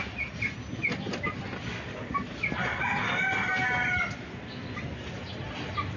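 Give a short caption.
Sussex rooster dust bathing.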